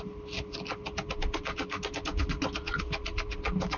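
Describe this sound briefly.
A brush stroking through a Shih Tzu's long coat.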